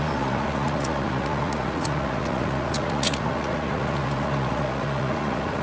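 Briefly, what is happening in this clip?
A steady low hum with a few light clicks scattered through it.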